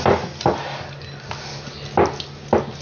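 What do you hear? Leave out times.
A hand mixing a flour-and-oil dough in a glass bowl, with irregular clicks and knocks as the fingers strike the glass.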